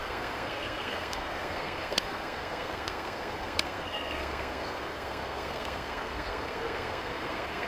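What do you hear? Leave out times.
Shallow river rushing and rippling over stones: a steady, even hiss of running water.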